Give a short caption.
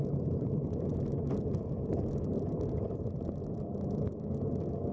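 Subaru rally car driving a gravel stage, heard from inside the cabin: steady engine and road noise, with small stones ticking against the car now and then.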